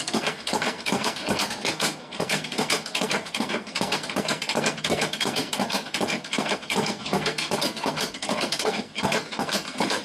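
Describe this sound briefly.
Speed bag being punched, the bag drumming against its wooden rebound board in a fast, steady rhythm.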